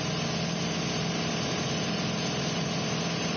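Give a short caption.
Light propeller aircraft's piston engine and propeller droning steadily in cruise, heard inside the cabin, with a constant hum over a thick rush of air and engine noise.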